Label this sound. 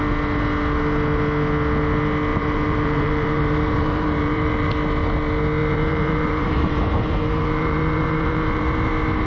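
motorcycle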